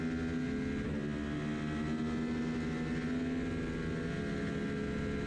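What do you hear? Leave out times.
Sportbike engine heard from the rider's seat, working hard on track. Its pitch climbs under acceleration and drops suddenly at gear changes and braking, several times over.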